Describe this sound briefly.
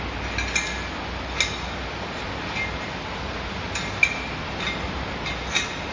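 Hand wrench clinking against the bolts and metal mounting plate of a surgical light as they are tightened to the ceiling: several sharp metallic clinks at irregular intervals, over a steady low hum.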